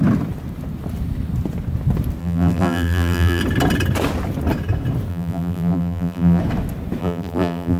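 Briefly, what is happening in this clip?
Footsteps of someone walking on a paved pavement, a run of low knocks.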